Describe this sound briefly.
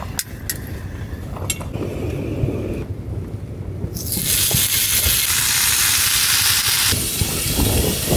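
Pork, sliced onion and lemon sizzling in a hot double-sided sandwich pan over a camping gas stove.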